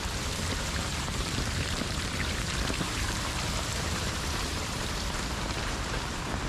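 Rainwater from heavy rain pouring and splashing down a rocky roadside bank, with rain falling: a steady, even rush of water.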